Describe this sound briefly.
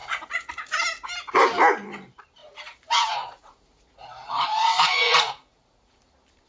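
Domestic geese honking over and over, a series of loud separate calls with short pauses between.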